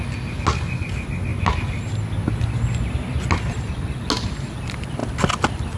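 A basketball bouncing on a concrete court: about six sharp, irregularly spaced bounces as it is dribbled and played.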